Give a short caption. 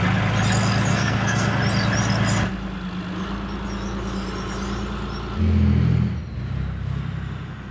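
A heavy tracked armoured vehicle driving slowly, its diesel engine running with a deep steady drone. Bursts of metallic track clatter and squeak come through at times, and the level changes abruptly a few times.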